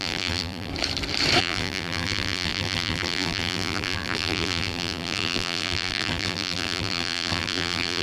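Plastic courier packaging being opened and handled, crinkling and rustling in irregular crackles as the inner plastic packet is pulled out.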